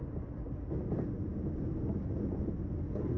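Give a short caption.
Running noise of a JR Kyushu BEC819-series train heard from inside the car: a steady low rumble from wheels on rail.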